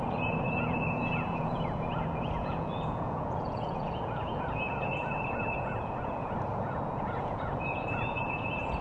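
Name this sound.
turkey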